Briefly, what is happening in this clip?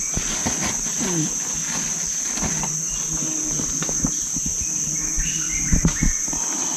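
Insects droning in a steady high pitch from the surrounding vegetation.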